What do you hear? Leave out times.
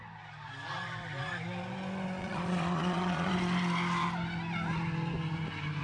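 Ford RS car drifting on a race circuit.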